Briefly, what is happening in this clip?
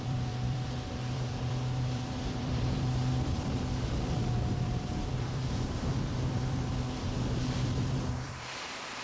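Speedboat's outboard engine running steadily at speed while towing a water skier, over rushing water from the wake and wind noise.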